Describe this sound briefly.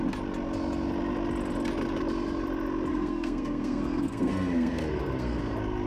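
Yamaha YZ250 two-stroke single-cylinder dirt bike engine running hard at steady revs while being ridden.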